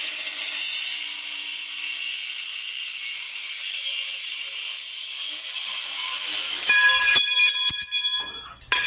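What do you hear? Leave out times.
A cordless angle grinder with a cut-off wheel cuts through steel conduit with a steady, harsh grinding hiss.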